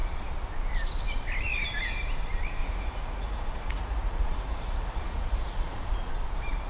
Soundscapes > Nature
Recorded 15:32 12/04/25 A saturday afternoon on a trail near the Korrö hostel. Some of the birds heard are: Mallards, seagulls, blackbirds, blue tits, great tits, robins and a wagtail. About 100m from the trail is a highway, and there’s also a river closeby but it’s not that audible. Zoom H5 recorder, track length cut otherwise unedited.